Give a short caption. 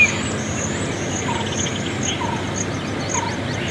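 Outdoor wildlife ambience.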